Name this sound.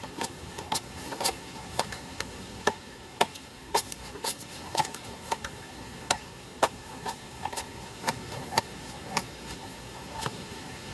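machete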